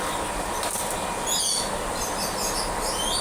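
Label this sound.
caged birds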